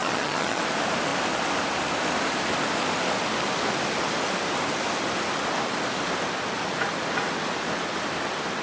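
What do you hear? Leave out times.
River water rushing over rocks and rapids, a steady even hiss that does not let up.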